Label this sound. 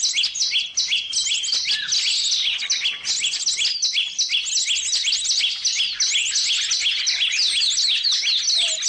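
songbird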